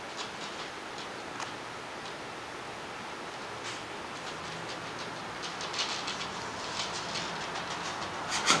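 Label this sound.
lizard claws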